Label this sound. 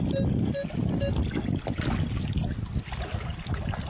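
metal detector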